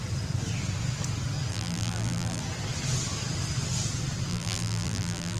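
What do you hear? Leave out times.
Steady low rumble.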